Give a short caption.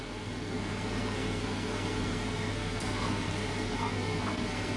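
Steady hum and whir of a running kitchen machine.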